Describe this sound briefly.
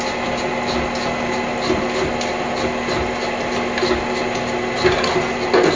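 Tilt-head stand mixer running at low speed with a steady hum, beating cake batter with its pouring shield fitted.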